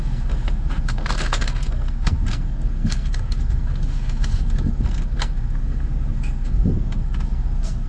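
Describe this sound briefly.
Boat engine idling with a steady low hum, overlaid by scattered small clicks and taps from a tablet and its holder being handled.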